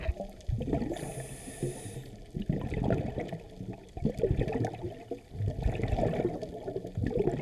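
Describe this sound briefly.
A scuba diver's regulator breathing, heard underwater through a camera housing.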